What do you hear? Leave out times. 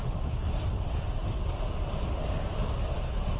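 Loud, steady wind rush and buffeting on the microphone of a moving bicycle, with road noise underneath.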